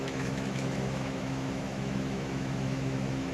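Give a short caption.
Steady low mechanical hum.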